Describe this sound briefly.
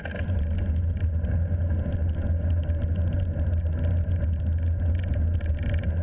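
Wind buffeting the microphone of a camera on a fast-moving hardtail mountain bike, a heavy steady rumble. Frequent sharp clicks and rattles come from the bike over the rough trail.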